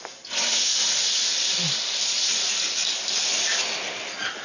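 Hospital privacy curtain being drawn along its ceiling rail: a long swish of cloth and sliding runners that starts about half a second in and lasts about three and a half seconds.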